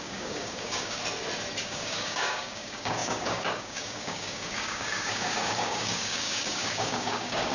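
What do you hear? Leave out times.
Sea bass fillet sizzling as it pan-sears in coconut oil in a frying pan over a gas burner, with scattered clinks of metal tongs and utensils against the pan and tray.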